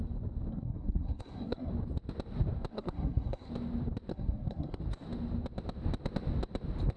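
Mark 38 25 mm naval machine gun firing a run of sharp shots over a steady rumble of wind and sea. The shots are scattered at first, then come about three to four a second toward the end.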